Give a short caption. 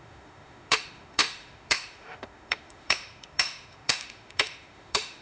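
Steel hammer striking the back of an axe head set into the top of a standing sapling, driving the blade down to split the wood for an arrow shaft.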